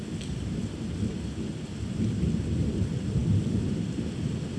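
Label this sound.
thunder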